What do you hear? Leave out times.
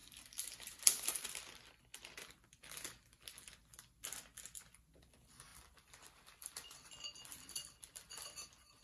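A plastic bag of bonsai soil being opened and crinkled.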